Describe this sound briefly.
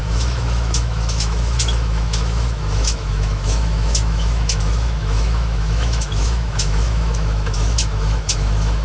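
Vehicle engine and road noise heard from inside the cab.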